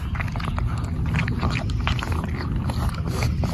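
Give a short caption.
Four 4.5-week-old Labrador retriever puppies eating dry kibble from a stainless steel bowl: a dense, irregular patter of small crunches and clicks from chewing and biting, over a low steady rumble.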